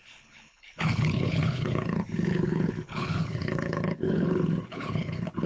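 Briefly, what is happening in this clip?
Big-cat vocalizations.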